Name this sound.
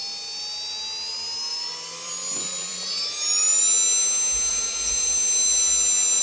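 turbine engine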